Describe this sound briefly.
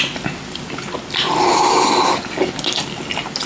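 A person eating chewy jjolmyeon noodles.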